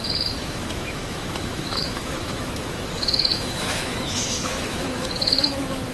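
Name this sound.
insect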